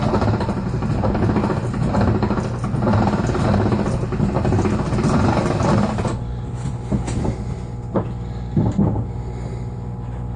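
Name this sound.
pasta machine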